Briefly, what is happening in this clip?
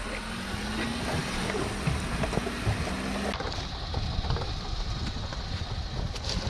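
Water rushing and splashing around a Maruti Suzuki Alto hatchback driving through a shallow, stony river ford, with the car's engine running.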